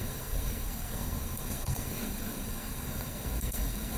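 A few isolated computer keyboard and mouse clicks, the loudest about two seconds in, over faint background hiss.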